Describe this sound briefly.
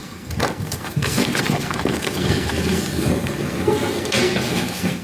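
Hinged wooden doors of a kamishibai stage box being handled and swung open, with irregular wooden knocks and rubbing, and light shuffling and footsteps.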